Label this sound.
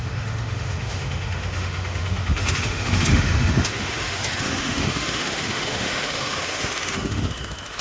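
machete chopping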